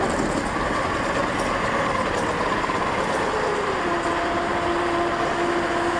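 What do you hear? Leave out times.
Go-kart engine running at racing speed, heard from an onboard camera with steady, loud rushing and vibration noise.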